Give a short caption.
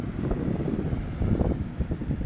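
Yanmar YH850 rice combine harvester running as it cuts and threshes through the crop, an engine-and-machinery drone under heavy wind buffeting on the microphone.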